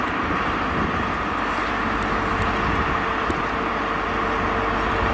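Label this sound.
diesel locomotive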